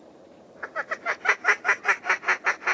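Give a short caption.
Duck calling in quacks.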